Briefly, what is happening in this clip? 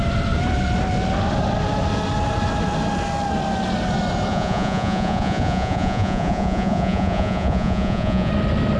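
FPV quadcopter's electric motors and propellers whining steadily in flight.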